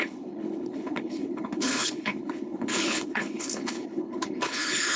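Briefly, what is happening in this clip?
Woodshop work sounds: a cordless drill driving screws into pine slats in short bursts, with sharp clicks and knocks of tools and wood being handled. Over a steady background hum.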